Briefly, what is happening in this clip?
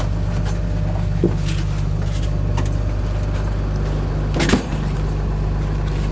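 Steady low drone of the tool truck's idling engine, heard from inside the truck.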